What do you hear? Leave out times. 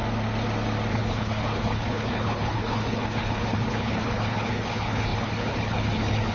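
Arriva LINT 41 diesel railcar idling steadily at the platform.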